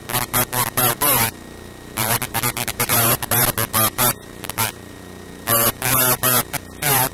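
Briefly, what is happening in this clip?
A person talking in phrases with short pauses, over a faint steady electrical hum.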